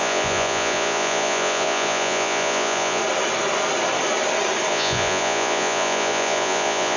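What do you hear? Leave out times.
Steady rushing hiss with the light sounds of pliers working a heated steel gun spring.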